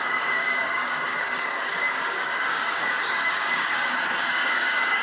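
Gauge 1 model SBB BDe 4/4 railcar running along the track, its running noise carrying a steady high-pitched screech. The screech is the sign of a locomotive that needs oiling.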